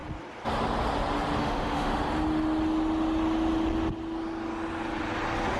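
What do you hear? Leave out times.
Supercar engines running at a steady cruise, one engine tone rising slowly in pitch, over a constant rush of road noise.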